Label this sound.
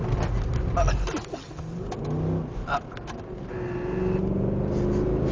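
car engine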